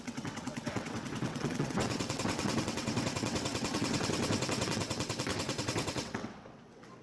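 Paintball markers firing in fast, rapid streams, many shots a second; the fire gets heavier about one and a half seconds in and stops abruptly near the end.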